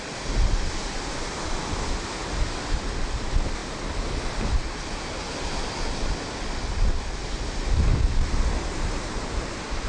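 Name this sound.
ocean waves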